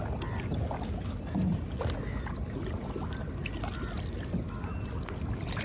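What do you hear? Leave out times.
Kayak paddling: paddle blades dipping and dripping water, with a few sharp knocks, over a steady low rumble.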